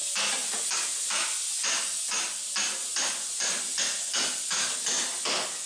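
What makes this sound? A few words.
hammer and chisel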